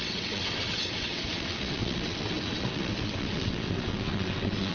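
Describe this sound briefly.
Freight train running, heard from aboard: a steady rumble of wheels on rail with a rattling, clicking clickety-clack.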